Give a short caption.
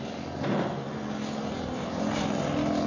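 Enya 120 glow engine of an RC Ultimate biplane running at speed on a low pass.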